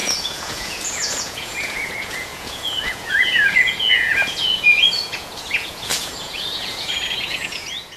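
Several songbirds singing at once, short chirping phrases overlapping one another over a faint outdoor hiss; the sound fades out near the end.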